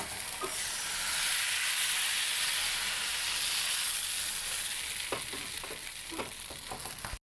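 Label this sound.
batter sizzling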